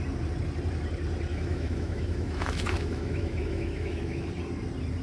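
Steady low outdoor rumble, with one brief rustle about two and a half seconds in as a captured bird is worked free of a mist net.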